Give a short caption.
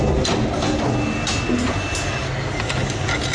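Metalworking workshop machinery running with a steady low rumble, overlaid by irregular metallic clanks and knocks.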